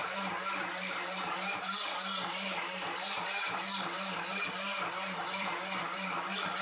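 Khind electric blender running steadily at full speed, grinding shallots, garlic, ginger, turmeric, lemongrass and chillies into a wet spice paste. It is a loud motor whir with a constant low hum.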